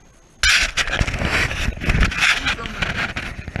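Loud rustling and scraping, with crackles and knocks, from the angler's clothing and the brush rubbing against the body-worn action camera as he scrambles on the bank to land a hooked fish. It starts suddenly about half a second in.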